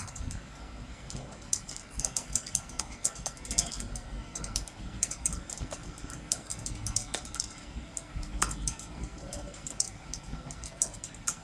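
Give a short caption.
Typing on a computer keyboard: a run of irregular key clicks as a sentence is typed, over a low steady hum. A short low rumble.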